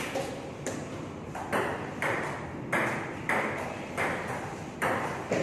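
Table tennis rally: a celluloid ball clicking sharply off paddles and the tabletop, about nine hits at an even pace of a bit more than one a second.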